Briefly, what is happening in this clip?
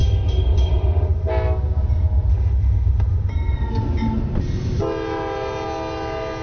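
Freight locomotive horn sounding a chord.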